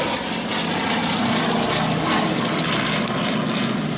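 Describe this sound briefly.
Junkers Ju 52 trimotor's three radial engines droning as it flies low overhead, propellers beating, getting slightly louder through the pass.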